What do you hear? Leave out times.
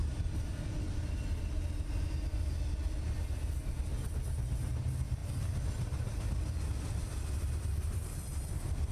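Double-stack intermodal container train's well cars rolling steadily past: steel wheels running on the rails, a continuous low noise that stays even throughout.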